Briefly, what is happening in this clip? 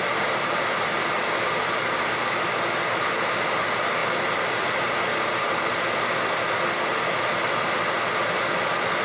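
Hair dryer running steadily: an even rush of blown air with a steady high whine from the motor, unchanging throughout.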